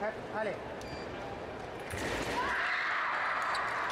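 Fencers' shoes squeaking briefly on the piste a few times as they step, followed about halfway through by a louder steady wash of voices in the hall.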